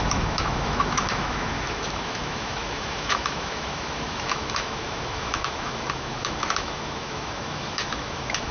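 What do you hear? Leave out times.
Irregular small clicks and taps of a saddle being seated on the seatpost's clamp and the clamp bolt being worked with a thin tool under the saddle.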